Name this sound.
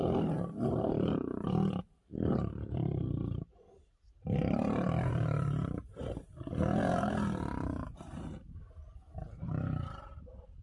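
lion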